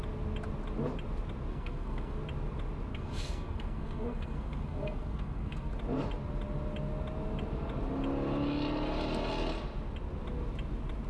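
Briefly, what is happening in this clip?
BMW M3 E92's modified V8 heard from inside the cabin at Autobahn speed: a steady engine drone over road and tyre noise.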